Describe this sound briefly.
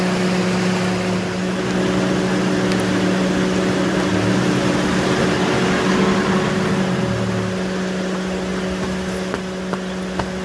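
A car engine running steadily, a constant hum.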